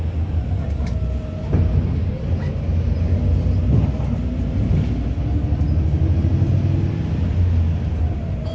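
Inside a city bus under way: steady low engine and road rumble, with a faint whine that rises and falls in pitch and a bump about one and a half seconds in.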